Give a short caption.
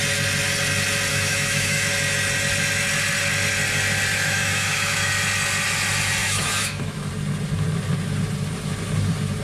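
Bench-mounted wet rock saw running with a steady motor hum, its blade grinding through a fossil nodule with a loud gritty hiss.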